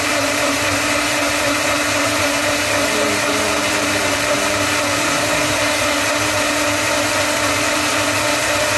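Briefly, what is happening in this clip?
Small personal bullet-style blender motor running steadily, blending cucumbers into a green juice.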